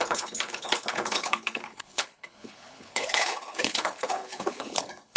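Dense clatter of a homemade chain-reaction contraption running: pencils, ping pong balls and plastic cups falling, rolling and bouncing on tabletops as many quick small knocks and clinks, starting just after the beginning, with a short lull about two and a half seconds in.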